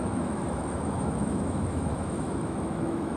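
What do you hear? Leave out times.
United Boeing 777 on final approach and landing, its twin jet engines giving a steady rumble with a faint high whine.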